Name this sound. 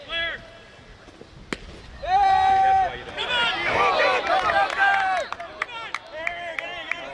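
baseball crowd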